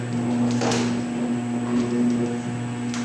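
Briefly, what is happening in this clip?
Electric drive of a 16-foot raked stage turntable running while the deck rotates: a steady hum with a faint high-pitched whine above it. A few sharp clicks and knocks come from the turning deck.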